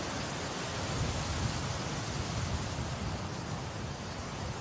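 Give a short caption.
Wind blowing: a continuous rushing noise that swells and eases in gusts.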